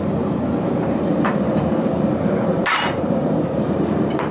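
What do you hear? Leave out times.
Hammer blows on a square steel drift driven into a red-hot heavy-wall steel tube.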